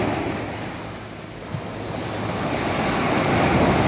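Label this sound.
ocean waves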